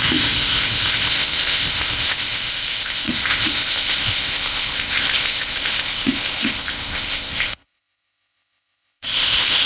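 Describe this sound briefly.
Floured chicken pieces shallow-frying in hot oil in a stainless steel skillet: a steady, dense sizzle.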